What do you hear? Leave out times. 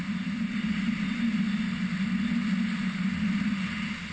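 Wind rushing over the microphone of a camera carried down a groomed ski slope at speed, with the sliding hiss of snow underfoot.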